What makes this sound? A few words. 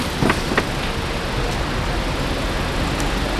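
street traffic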